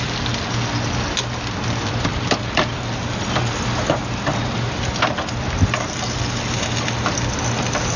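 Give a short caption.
Steady sizzling and crackling from a Char-Griller Gravity 980 charcoal grill cooking sauced chicken thighs, over a low steady hum. Scattered sharp clicks come from metal tongs against a foil pan and the grate.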